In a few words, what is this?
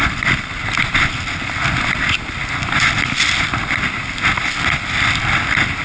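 skiing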